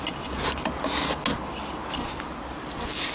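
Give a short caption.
Sharp clicks from a Singer Featherweight 222K sewing machine being worked by hand.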